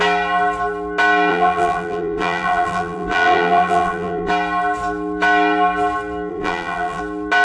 Rte de Roubaix, Lecelles, France - Lecelles - église
Lecelles (Nord)
église - Volée automatisée - Cloche aigüe